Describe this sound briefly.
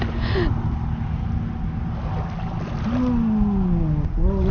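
A steady low rumble of open-air noise.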